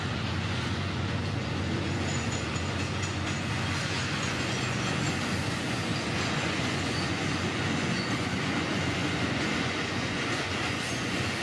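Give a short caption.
Freight train of container flat wagons rolling past, a steady rumble of steel wheels on rail with scattered clicks as the wheels cross rail joints.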